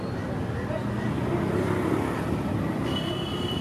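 Busy street background: a steady wash of road traffic with indistinct voices. About three seconds in, a thin, high, steady tone joins it and holds.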